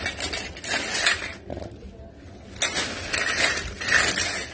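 A thin plastic bag crinkles and rustles as a handful of metal kitchen utensils is pushed into it, with light metal clinks among the rustling. The rustling eases off about two seconds in, then picks up again.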